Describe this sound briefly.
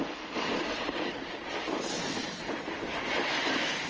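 Snowboard sliding and carving over tracked snow.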